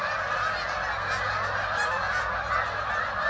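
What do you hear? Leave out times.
Hundreds of geese flying overhead, honking.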